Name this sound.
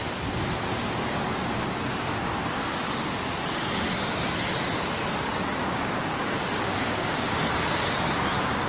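floodwater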